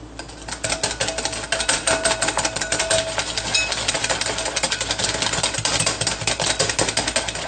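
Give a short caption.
Wire whisk beating thick dalgona coffee mixture in a glass bowl by hand, late in the whipping: rapid clicking of the wires against the glass, with the bowl ringing faintly.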